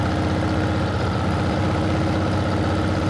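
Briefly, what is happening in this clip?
Harley-Davidson flathead motorcycle engine running as the bike is ridden up a steep hill, pulling under load.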